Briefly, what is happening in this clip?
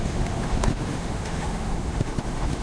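Wind buffeting the microphone over the steady low hum of a boat's motor running while trolling.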